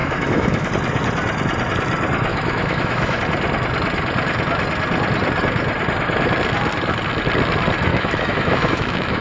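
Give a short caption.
Outrigger motorboat's engine running steadily, heard from on board.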